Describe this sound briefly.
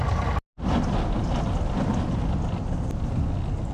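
Motorboat's outboard engine running steadily under way as the hull breaks through thin skim ice, with the rush of water and ice along the hull.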